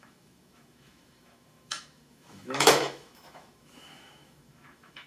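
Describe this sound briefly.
Handling noise from assembling a bamboo cart rack with an Allen wrench.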